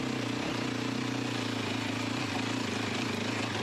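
Single-cylinder motorcycle engine running steadily at low, even revs, with a constant haze of wind and dirt-track noise under it.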